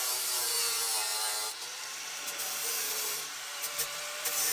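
Angle grinder with a flap disc grinding the cut edge of a steel crossmember flat. Its motor whine dips and recovers as it is pressed into the metal.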